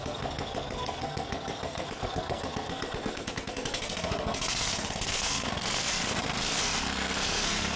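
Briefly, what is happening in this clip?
Kawasaki FE350D single-cylinder petrol engine running with its firing pulses clearly heard.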